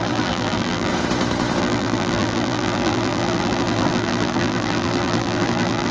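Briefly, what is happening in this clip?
Gas-powered cut-off rescue saw cutting into a burned truck's hood.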